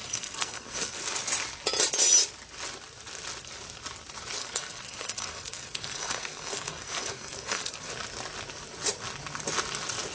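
Clear plastic bag crinkling as hands rummage in it and pull out cut metal speargun trigger-housing plates, with light metallic clinks of the plates against each other. The crinkling is loudest about two seconds in.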